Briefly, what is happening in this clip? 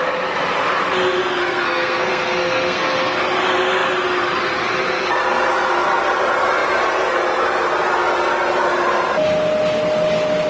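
Bissell upright carpet cleaner's suction motor running with a steady whine, its pitch and noise shifting abruptly several times.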